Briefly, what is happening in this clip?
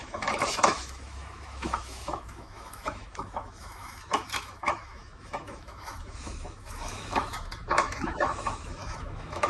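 Hand tap turned with a T-handle tap wrench, cutting threads into a drilled hole in metal: a string of small, irregular metallic clicks and ticks.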